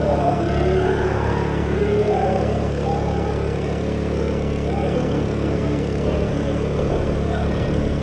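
Steady low hum of running engines from city street traffic, with faint wavering higher sounds drifting over it.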